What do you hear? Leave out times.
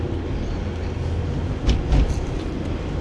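Steady engine and tyre rumble inside a car driving at about 40 km/h.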